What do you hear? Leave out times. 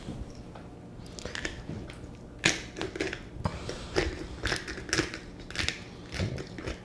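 Lemon-pepper spice shaker being shaken and tapped over fish fillets.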